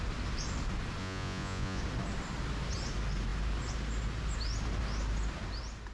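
Beach ambience: a steady wash of noise from the sea and breeze, with small birds chirping over it in short rising chirps, several times. It fades out near the end.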